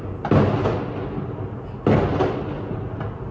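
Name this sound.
fireworks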